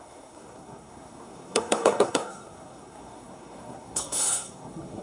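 Flat metal spatula knocking against an aluminium kadhai of marinated chicken, about five quick clinks in a row about 2 seconds in, then a short metal scrape a little after 4 seconds.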